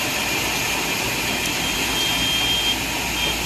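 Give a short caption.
Large vertical band saw running and cutting lengthwise through a mahogany log, a steady high whine over hiss.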